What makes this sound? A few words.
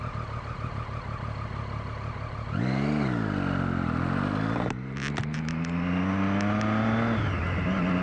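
motorcycle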